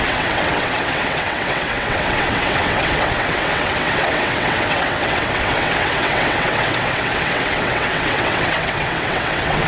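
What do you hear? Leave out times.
Heavy hail falling steadily: a dense, even patter of hailstones on the lawn, hedge and gravel.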